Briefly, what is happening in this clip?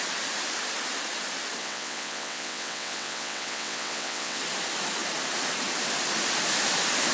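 Sea surf breaking and washing over rocks.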